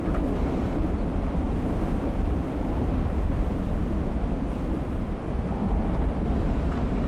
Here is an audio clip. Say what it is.
Soundscapes > Nature
Recording of 10 Beaufort winds, storm conditions with very high waves (29-41 feet), dense foam streaks, and reduced visibility at sea. 10 Beaufort winds are equivalent to 55-63 mph or 89-102 km/h. This is a field recording, on the island of Tinos, Greece. Recorder used: ZOOM H2essential in a special foam-protected housing to guard the equipment from the wind and the sea spray.
wind, gale-force, 10, ambience, field-recording, Beaufort